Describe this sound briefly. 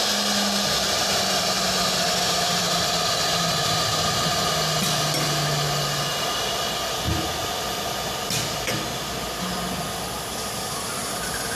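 Three-spindle CNC wood router running, with a steady rushing noise from its spindles and shifting low motor hums as the gantry moves.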